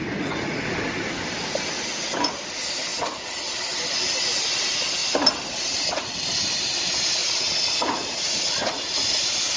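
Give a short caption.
Steam locomotive working slowly past at close range.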